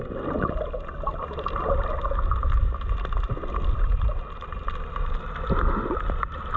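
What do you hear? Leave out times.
Water sloshing and gurgling around a snorkeler's camera, over a steady low rumble.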